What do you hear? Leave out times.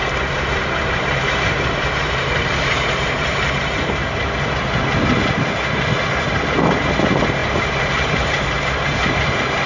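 Class 52 'Western' diesel-hydraulic locomotive D1062's twin Maybach engines running as it creeps along.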